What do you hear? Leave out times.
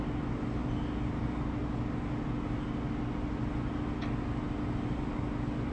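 Steady machine hum with a constant low drone tone.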